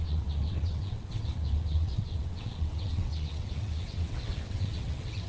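A small bird chirping over and over, short high chirps several a second, over a low steady rumble.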